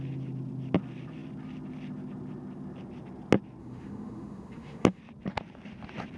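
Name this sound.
hum and clicks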